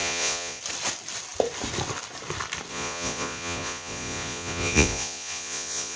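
Plastic bag crinkling and rustling against a cardboard box as a ceiling fan's motor housing is lifted out of its packaging, with small knocks throughout and one sharp clink about four and a half seconds in.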